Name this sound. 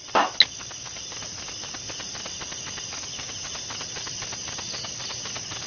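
cricket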